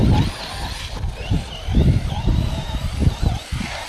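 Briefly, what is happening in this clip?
Tekno MT410 electric RC monster truck driving over beach sand, its motor and drivetrain whining up and down in pitch. A steady wind rumble on the microphone runs underneath, with several loud low thumps.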